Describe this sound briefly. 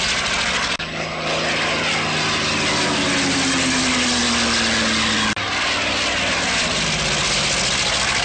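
Piston engines of a Focke-Wulf Fw 190 A-5 and a Messerschmitt Bf 109 E 'Emil' fighter running loud in low fly-bys, in a string of short passes. In each pass the engine pitch falls as the plane goes by, and some passes carry a high falling whine.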